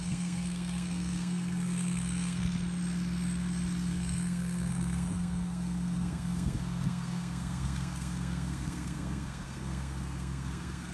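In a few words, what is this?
combine harvester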